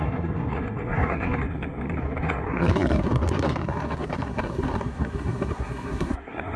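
Bass boat's motor running at speed across open water, a steady drone under wind rush on the microphone. The wind buffeting grows much louder about halfway through, then cuts off suddenly about a second before the end.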